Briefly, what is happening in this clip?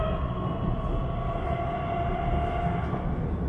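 Beijing Subway Line 15 train heard from inside the car while running between stations: a steady low rumble of wheels on track, with an electric motor whine climbing in pitch as the train gathers speed.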